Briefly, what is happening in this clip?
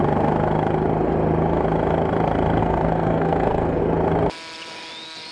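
Rental go-kart engines running in the pits, a loud, steady mechanical rattle.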